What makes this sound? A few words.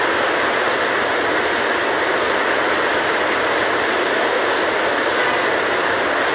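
noise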